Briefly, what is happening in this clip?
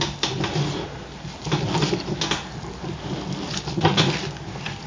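Boning knife slicing and scraping through fat on a boneless beef chuck, with irregular light clicks and scrapes as the blade and hands work the meat on a plastic cutting board.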